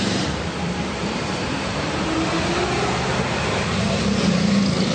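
Steady low rumble of street traffic, with a vehicle engine humming.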